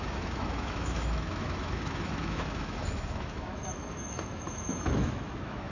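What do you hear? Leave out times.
Street traffic: a steady low rumble of passing vehicles.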